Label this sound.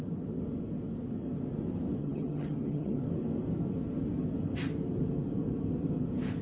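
hammer and anvil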